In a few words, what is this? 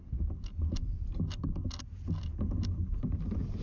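fishing tackle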